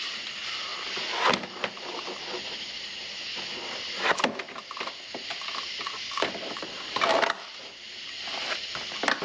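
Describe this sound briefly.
Plastic radiator fan shroud being worked into place in a truck's engine bay: irregular knocks, clunks and rattles of plastic against the radiator and its mounts, over a steady hiss.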